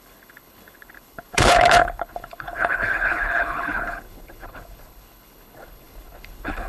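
Band-powered speargun fired underwater: one loud sharp crack about one and a half seconds in as the spear shoots out, followed by a rattling buzz for about a second and a half. Another stretch of rattling and knocking comes near the end.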